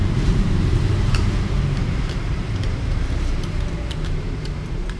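A steady low rumble, with a few faint light clicks and crinkles as a foil-lined bag of Garuda Pilus snack balls is handled.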